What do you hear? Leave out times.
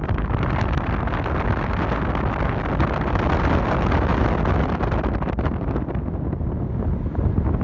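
Wind buffeting the microphone over the low rumble of a moving car.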